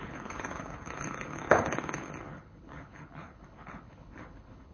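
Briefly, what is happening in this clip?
Small plastic ball rolling and rattling across a ceramic tile floor.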